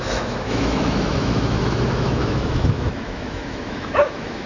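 A dog barking: two short, high yelps about a second apart near the end. Before them there is a thump at the very start and then a steady low rumble.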